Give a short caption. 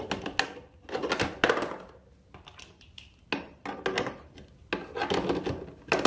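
Plastic shape-sorter blocks clattering and knocking against the toy box as a male Eclectus parrot picks them up and pushes them around with its beak. The knocks and rattles come in irregular bursts with short pauses between.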